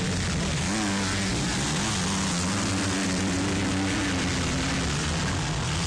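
Motocross bike engines revving loudly, their pitch repeatedly rising and falling as the throttle is opened and closed.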